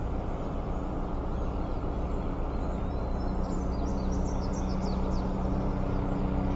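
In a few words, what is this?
helicopter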